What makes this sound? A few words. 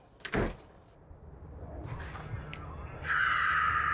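chair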